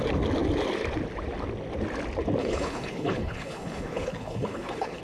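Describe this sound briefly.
Water rushing and splashing along the hull of a large paddled canoe under way, with paddle strokes in the water and wind on the microphone.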